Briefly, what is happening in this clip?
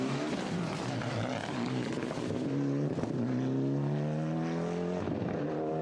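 Rally car engines at full throttle, one car after another. Their pitch climbs and drops again and again through gear changes and lifts, with crackling exhaust backfires and pops.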